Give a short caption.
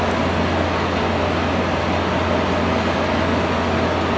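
Steady fan hum with a constant low drone underneath, not changing in level.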